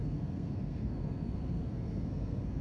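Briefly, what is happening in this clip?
Steady airliner cabin noise in flight: engine and airflow noise, heaviest in the low end.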